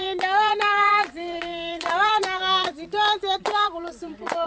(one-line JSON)
{"title": "Manjolo, Binga, Zimbabwe - Manjolo Women's Forum....", "date": "2016-06-17 14:30:00", "description": "... every meeting begins and ends with singing and a prayer... one of the women's signature songs: the members of Zubo’s Manjolo women’s forum are encouraging each other and other women to work and stand on their own feet.\nZubo Trust is a women’s organization bringing women together for self-empowerment.", "latitude": "-17.77", "longitude": "27.41", "altitude": "638", "timezone": "GMT+1"}